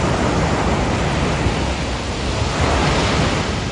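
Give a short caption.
Ocean surf breaking and washing up a sandy beach.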